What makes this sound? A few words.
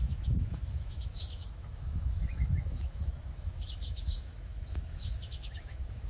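bird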